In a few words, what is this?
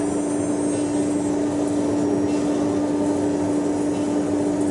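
machine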